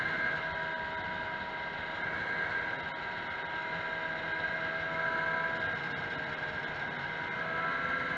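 Vintage 340 cc two-stroke racing snowmobile engine at high revs, heard from on board the sled. The engine note holds steady, then shifts in pitch about two-thirds of the way through as the sled comes onto the straight.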